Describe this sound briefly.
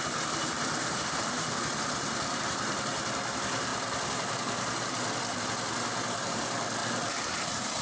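Two-wheel power tiller's single-cylinder diesel engine running steadily under load while its rotary tiller works the ground.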